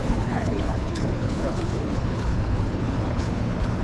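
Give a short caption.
City street ambience: a steady low rumble of traffic with indistinct voices of passers-by.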